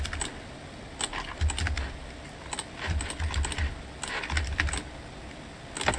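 Computer keyboard keystrokes in short clusters of a few clicks each, about five clusters with pauses between: Blender shortcuts such as Tab and Ctrl+R being pressed.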